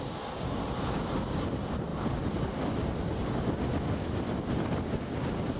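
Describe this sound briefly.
Blizzard wind blowing hard and steadily, buffeting the microphone with a continuous low rushing noise.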